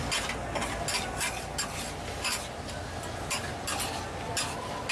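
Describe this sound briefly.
Metal spatula scraping and clicking against a flat steel griddle while stir-frying sundae (Korean blood sausage) and cabbage.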